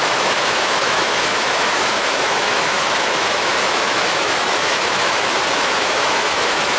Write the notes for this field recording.
Waterfalls and stream, Zoom H2n MS+ XY